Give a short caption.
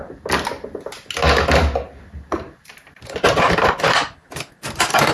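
Cosmetic bottles, compacts and brushes being picked up, shifted and set down on a vanity table: an irregular run of clicks, taps and light clatters.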